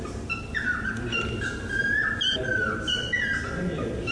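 Short phrases of high whistled tones, stepping between a few steady pitches and repeating about once a second, over a faint low murmur.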